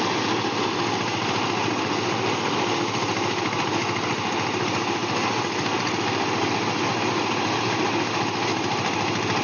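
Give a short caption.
Small diesel engine driving a paddy thresher by belt, the thresher drum beating the grain from rice stalks fed into it.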